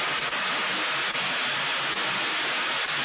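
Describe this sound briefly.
Large hammered gong played continuously with a soft mallet, building a loud, sustained roar of shimmering overtones that never dies down.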